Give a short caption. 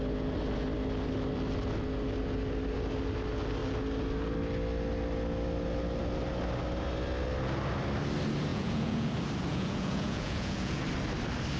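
2010 Yamaha YZF-R1's crossplane inline-four through a Yoshimura slip-on muffler, heard from on board.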